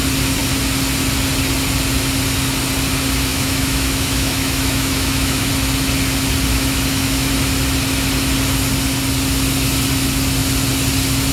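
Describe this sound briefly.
Hydraulic power unit of a 2980-ton Husky plastic injection molding machine running, a steady hum over a broad hiss.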